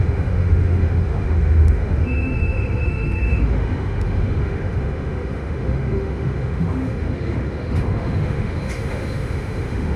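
Inside a city bus as it drives: steady engine and road noise with a low hum. A few faint short high beeps come in about seven and a half seconds in, and there is a single sharp knock near the end.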